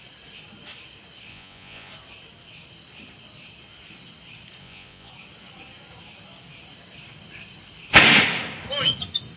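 Crickets chirp steadily until a firecracker goes off with one loud bang about three quarters of the way in. A few smaller crackles follow, then a second sharp crack near the end.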